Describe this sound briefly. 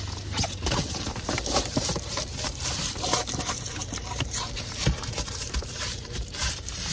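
Crinkling and rustling of reflective bubble-foil window covers being fitted to a car's windows, with scattered knocks and handling noises, over the low steady hum of the car's engine idling.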